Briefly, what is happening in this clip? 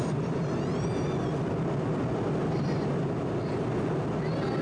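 Steady drone inside an Airbus A330-200's cabin in flight: engine and airflow noise.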